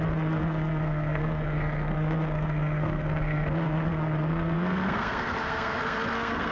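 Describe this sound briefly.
Petrol RC car's small two-stroke engine running at high revs, heard close up from on board.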